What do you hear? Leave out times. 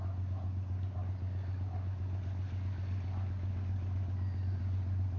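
Barge's diesel engine running with a steady low drone while it manoeuvres to turn round.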